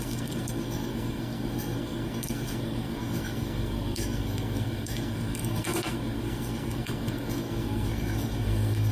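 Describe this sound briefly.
Scattered sharp clicks and taps of a Samsung Galaxy J1 mini's plastic housing being handled and worked at with a small tool, about half a dozen in all.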